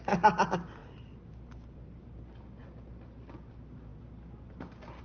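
A short spoken word, then faint scattered clicks of trading cards being handled and sorted, over a quiet room.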